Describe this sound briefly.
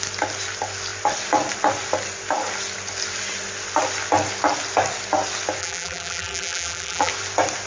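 Chopped onions sizzling in hot oil in a metal kadhai while being stirred with a metal spoon: a steady sizzle.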